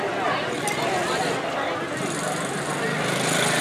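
Quarter midget race car's small single-cylinder engine running, growing louder in the second half as the car comes closer, with people talking over it.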